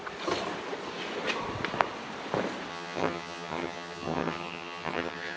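Footsteps and handling noise from a handheld camera being moved: faint scuffs and rustles with a few light, sharp clicks scattered through.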